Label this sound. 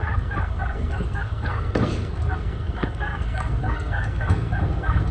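animal calls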